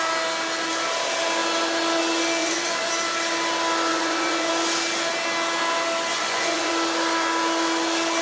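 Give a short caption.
Hoover Quik Broom S2141 stick vacuum running, a loud, steady whine at one unchanging pitch over a rush of air. It is pushed across hardwood and tile floors, with a few faint clicks along the way.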